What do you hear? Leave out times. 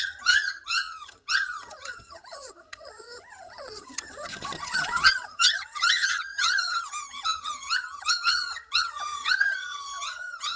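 A litter of three-week-old German Shorthaired Pointer puppies whining and yelping together, many high cries overlapping without a break.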